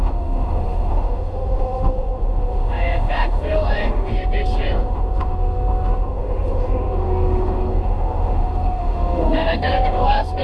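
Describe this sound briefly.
A Caterpillar 289D compact track loader working, heard from inside its cab. The engine keeps up a steady low drone under several held whining tones while the lift arms raise and dump a bucket of fill.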